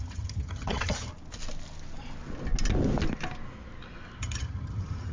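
Hand tools knocking and clinking against metal: a sharp clink about half a second in, a heavier knock about two and a half seconds in, then a few lighter clicks.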